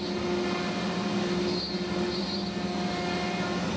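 CNC router spindle running a solid carbide spiral flute plunge bit through pre-finished birch plywood, cutting a shallow pocket. A steady hum with a high whine that comes and goes.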